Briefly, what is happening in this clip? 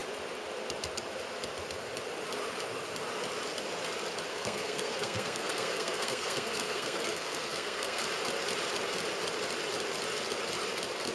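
OO gauge model diesel locomotive and its rake of hopper wagons running on the track: a steady rumble and hiss of motor and wheels.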